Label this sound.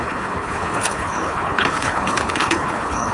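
ambience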